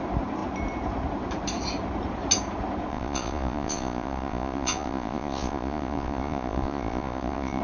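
Eating utensils clinking lightly against a ceramic bowl and plate: a scattered series of short clicks, the sharpest about two seconds in, over a steady background hiss.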